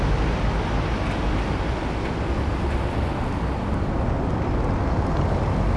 Berlin: Vermessungspunkt Friedelstraße / Maybachufer - Klangvermessung Kreuzkölln ::: 24.12.2011 ::: 15:08